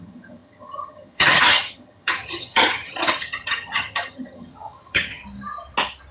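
Eating sounds: forks and spoons clicking against plates, with wet chewing and lip smacks, in short scattered clicks, the loudest about one and a half and two and a half seconds in.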